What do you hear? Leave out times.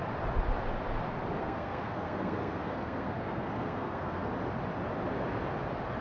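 Street traffic noise with wind buffeting the microphone, a steady hiss and rumble.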